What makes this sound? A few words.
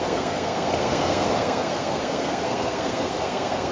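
river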